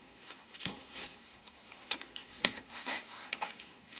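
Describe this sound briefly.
Irregular sharp clicks and knocks of hard plastic as the tabs on a 2004 Nissan Frontier fuel pump module's plastic bracket are forced and punched down by hand.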